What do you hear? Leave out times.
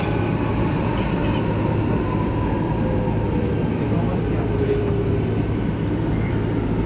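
Manila MRT Line 3 train heard from inside the car, with a steady rolling rumble.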